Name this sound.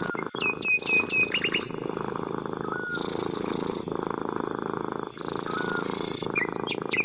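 cat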